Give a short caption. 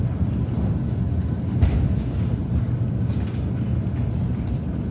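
Steady low rumble of a large hall's room noise, with a few faint knocks and creaks as people move about at the front.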